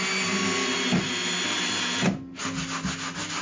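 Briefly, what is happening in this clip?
Cordless drill running against a wall bracket, its motor whine stepping up in pitch.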